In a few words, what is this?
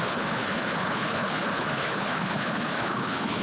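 waterfall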